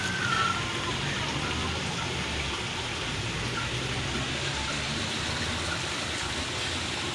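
Steady outdoor background hiss, with a brief high wavering whistle at the very start.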